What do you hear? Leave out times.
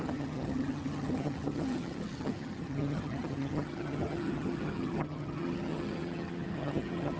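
Outboard motor driving a small open fishing boat through surf.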